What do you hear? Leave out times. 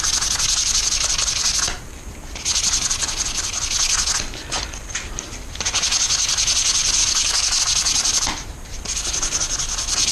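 Fine emery paper rubbed by hand over an aluminium badge: a steady high hiss of quick sanding strokes.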